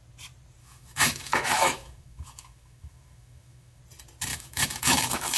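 Chef's knife cutting through ripe burro bananas on a wooden cutting board, the blade knocking on the board. There are a few separate cuts, the sharpest about one and a half seconds in, then a run of slicing strokes near the end.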